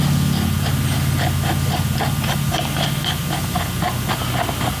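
Small clicks, fairly regular at about three a second, as a brake-line fitting is worked by hand out of an old Lockheed brake master cylinder, over a steady low hum.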